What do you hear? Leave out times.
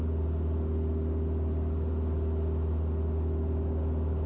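Piston engine and propeller of a Van's RV-6A light aircraft running steadily, a constant low drone heard in the cockpit.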